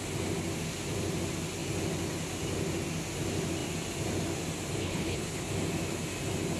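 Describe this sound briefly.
Meltblown polypropylene fabric production line running: a loud, steady machine roar with a thin high whine held above it.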